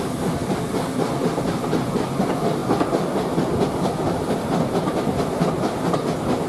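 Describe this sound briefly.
Steam locomotive pulling a passenger train away.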